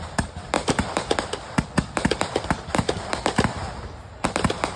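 Aerial fireworks display going off: a rapid, irregular string of sharp bangs and pops, several a second, as shells and comets launch and burst.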